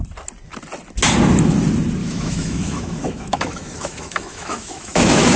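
A few small clicks as the cap of a large plastic water bottle is unscrewed, then from about a second in water pouring and splashing steadily into a steel dog bowl, slowly easing off. Near the end a sudden, louder rushing noise cuts in.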